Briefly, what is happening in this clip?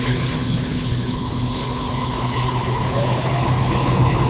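A Sydney Trains Waratah double-deck electric train pulls out and accelerates. Its traction motors give a whine that climbs in pitch in several layers, over growing wheel and rail rumble.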